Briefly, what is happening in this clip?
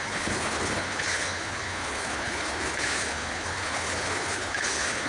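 Air rowing machine being rowed hard: its flywheel fan whirs in a steady surge.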